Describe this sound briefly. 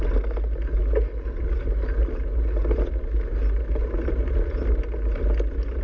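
Ride noise of a bicycle rolling along a rough dirt track: a steady wind-like rumble on the microphone, broken by scattered knocks and rattles as the bike goes over bumps.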